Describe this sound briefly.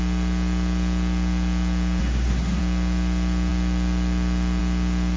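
Steady electrical hum with many overtones over a faint even hiss, with no change and no other events.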